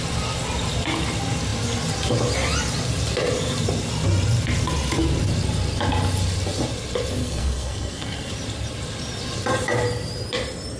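Food sizzling in oil in a pan while it is stirred, a metal spatula scraping and clinking against the pan at irregular intervals, with a few louder knocks near the end.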